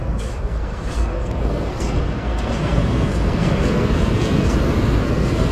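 Steady rushing noise of ocean surf and wind on the microphone.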